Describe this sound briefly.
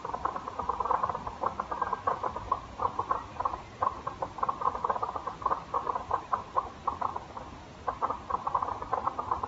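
A chorus of frogs calling without pause, a dense mass of rapid pulsing calls, easing off briefly a few times.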